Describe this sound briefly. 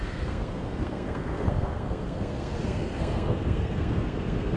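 Wind buffeting the action camera's microphone over the wash of breaking surf, a steady low rumble throughout.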